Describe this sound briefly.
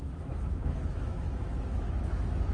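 City bus running, heard from inside the passenger cabin as a steady low rumble.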